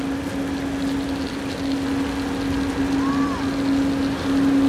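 ÖBB Taurus electric locomotive rolling slowly in, its steady electric hum growing louder as it approaches.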